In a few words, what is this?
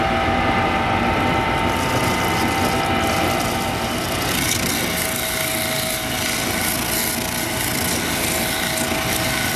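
polishing machine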